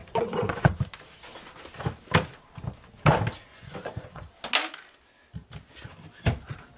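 Air Head composting toilet being shifted and set into place: a run of irregular knocks and clunks, about a dozen, of its plastic body and lid being moved.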